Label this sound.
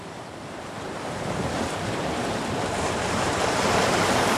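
rushing noise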